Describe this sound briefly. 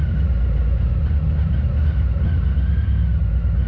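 Harley-Davidson Fat Boy 114's V-twin running steadily through a Vance & Hines exhaust while under way, with little change in engine speed. The recording is overloaded from the microphone gain being set too high, so the sound is mushy and blurred.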